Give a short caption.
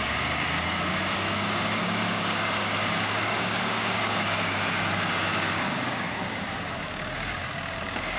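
Caterpillar 938F wheel loader's diesel engine running as the machine drives about.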